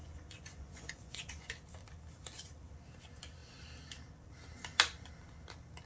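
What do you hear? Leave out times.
Small cardboard product box and its packing being handled and worked open by hand.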